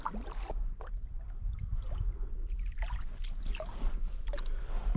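Kayak paddle strokes in shallow marsh water: the blade dipping and pulling, with irregular splashing and dripping.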